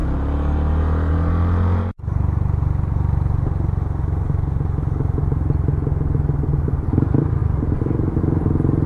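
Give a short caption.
Motorcycle engine running steadily while riding, with road and wind noise.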